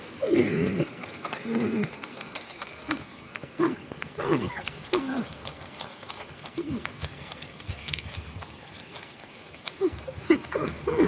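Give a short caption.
Two porcupines squabbling over food.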